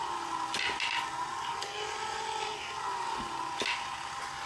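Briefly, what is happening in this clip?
Back2Life back massager's electric motor and gearbox running.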